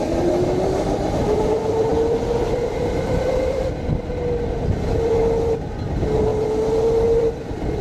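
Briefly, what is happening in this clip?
Electric go-kart motor whining, its pitch falling as the kart slows into corners and rising again as it speeds up, several times over, with rumbling tyre and chassis noise underneath.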